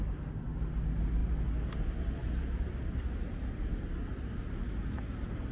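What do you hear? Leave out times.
Road traffic.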